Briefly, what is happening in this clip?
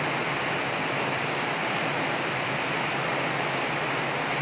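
Water rushing and churning over a low concrete weir in a concrete channel, a steady, unbroken rush of white water.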